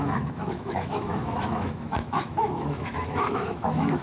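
Dogs play-fighting, with short irregular whines, yips and grumbles, and one sharp click about two seconds in.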